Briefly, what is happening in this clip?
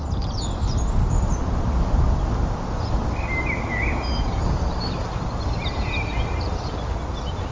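Countryside ambience fading in.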